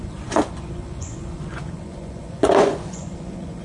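Two brief clatters of small objects being handled, about two seconds apart, the second louder.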